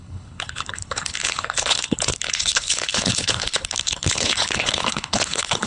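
Foil trading-card pack wrapper crinkling and crackling as it is worked open by hand, starting about half a second in and going on irregularly.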